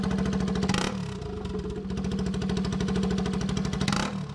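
Bajaj Pulsar RS200's single-cylinder engine running loud and unmuffled with its silencer and catalytic converter removed. It idles with a short throttle blip about a second in and another near the end, the revs falling back each time.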